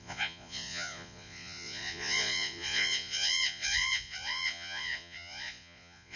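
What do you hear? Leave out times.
A flock of laughing gulls calling. A few single calls come early.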